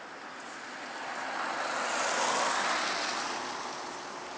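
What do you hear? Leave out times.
A vehicle driving past on a wet road.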